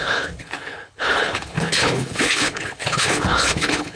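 A person panting heavily, breath after breath, with a short pause about a second in.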